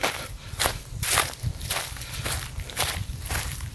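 Footsteps of a person walking over grass and dry leaf litter, short regular steps at about two to three a second.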